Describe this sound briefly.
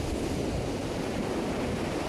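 Ocean surf breaking and washing up a sandy beach, a steady rush of noise, with strong wind buffeting the microphone in a low rumble.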